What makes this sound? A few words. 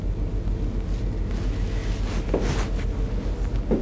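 room tone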